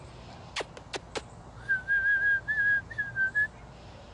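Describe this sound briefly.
A person whistling a quick run of short, slightly wavering notes at one pitch to call a puppy.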